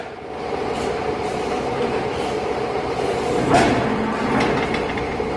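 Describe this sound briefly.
Press brake running with a steady mechanical hum while a steel sheet is bent, broken by three loud metallic clanks.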